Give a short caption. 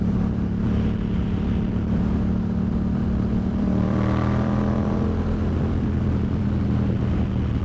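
Yamaha XSR700's 689 cc parallel-twin engine, fitted with a Two Brothers SR1 aftermarket exhaust, running steadily at road-cruising speed.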